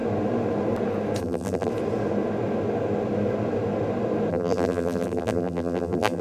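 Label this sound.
fan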